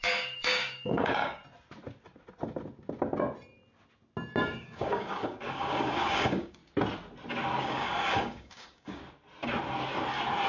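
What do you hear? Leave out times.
Hand tools shaping a wooden hoe handle.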